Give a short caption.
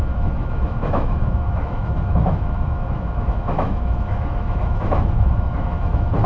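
Running sound aboard a JR East E129-series electric train car, KuMoHa E128-114, moving at a steady speed.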